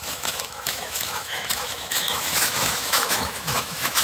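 Two Rottweilers play-wrestling in dry leaf litter: dead leaves and twigs crackling and rustling under their paws. Low play growls come from the dogs, mostly in the second half.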